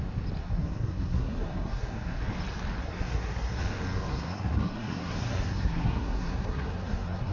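Steady low rumble of wind and road noise on a moving bike, with a faint constant hum running under it.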